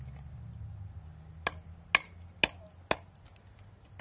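Four sharp blows of a hatchet striking something on a rock, about two a second, followed by a few faint taps.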